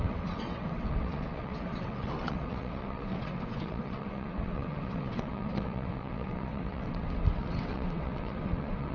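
Wing flaps of a caged parakeet, a few strong low thumps in the first half-second, over a steady rushing background noise, with scattered light clicks.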